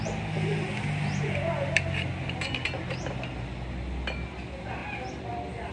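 A few faint metallic clicks and clinks, the sharpest about one and a half seconds in, from handling the aluminium base and radial rods of a Diamond CP22E antenna during assembly. Short high chirps of birds come in now and then.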